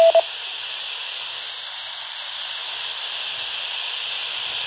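Baofeng handheld transceiver's speaker hissing with steady static, its squelch held open on the repeater channel after the last transmission. A short two-part beep, the repeater's courtesy tone, sounds just after the start.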